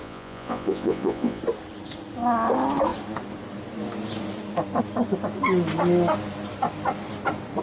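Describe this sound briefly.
Aseel rooster clucking and calling.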